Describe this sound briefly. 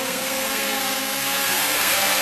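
Quadcopter drone flying close by.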